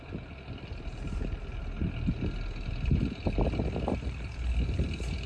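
Low, uneven rumble of wind buffeting the microphone over the steady hum of a boat engine.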